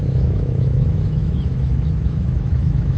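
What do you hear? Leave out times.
Steady low rumble of outdoor background noise.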